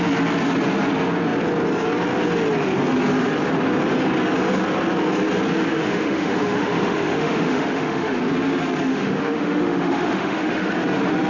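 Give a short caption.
A field of 410 sprint cars racing on a dirt oval, their V8 engines at full revs in a steady, loud drone whose pitch rises and falls as the cars circle the track.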